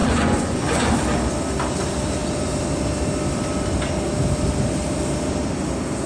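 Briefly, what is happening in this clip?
Takeuchi excavator running at a demolition site.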